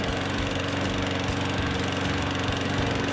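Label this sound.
lawn mower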